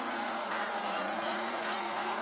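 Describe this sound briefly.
Several two-stroke chainsaws revving at once, their engine notes rising and falling over one another in a loud, continuous sound.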